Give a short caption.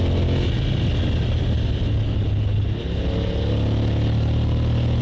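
Motorcycle engine recorded on the bike, pulling hard between bends: its pitch rises again and again, broken by short drops at each gear change.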